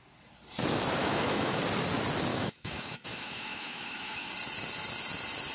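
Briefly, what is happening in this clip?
Compressed-air blow gun blasting air into the pipe port of a car air-conditioning condenser coil to flush it out.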